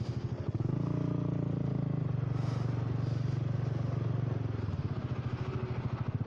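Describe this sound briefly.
Honda Forza 300 scooter's single-cylinder engine pulling away and riding on, loud through a broken exhaust that is still not fixed.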